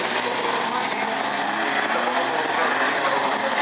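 Engines of banger racing cars running on a dirt track, steady and mixed with the chatter of a crowd of spectators.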